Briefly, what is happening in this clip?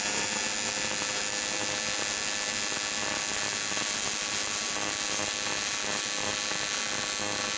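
AC TIG welding arc on aluminum sheet.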